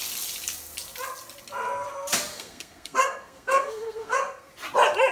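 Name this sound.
dog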